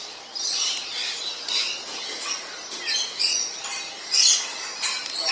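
Birds chirping: a string of short, high calls.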